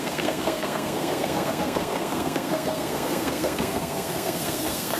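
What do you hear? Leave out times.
Ridable live-steam scale train running along its track, a steady rumble of the riding cars' wheels on the rails with clickety-clack.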